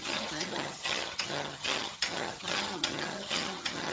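Hand-pulled string food chopper blending tomatoes and salsa: the cord is yanked again and again, each pull spinning the blades inside the plastic jar in a quick whir, about two pulls a second.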